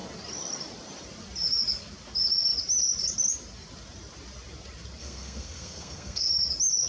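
White-throated kingbird singing: three bursts of high, stuttering twittered notes that rise in pitch, about a second in, from two to three seconds in, and again near the end.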